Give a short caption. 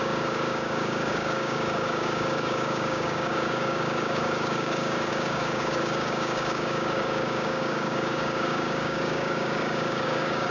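Portable cement mixer running steadily, its drum turning with a rattly mechanical drone while dry cement is tipped in.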